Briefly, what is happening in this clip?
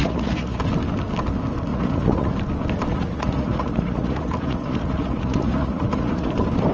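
Bicycle rolling over a rough, rutted dirt road, heard through an action camera riding on the bike: a steady noisy rattle of tyres and frame over the bumps, full of small knocks.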